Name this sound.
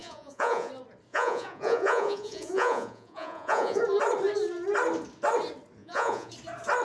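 dog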